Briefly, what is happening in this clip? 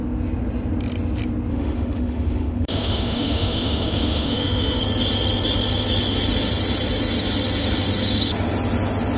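Centre lathe running with a tool cutting a high tensile steel piston, a steady machine hum under the hiss of the cut as chips come off.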